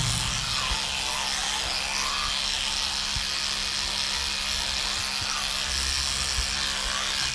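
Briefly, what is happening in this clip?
Toothbrush brushing teeth.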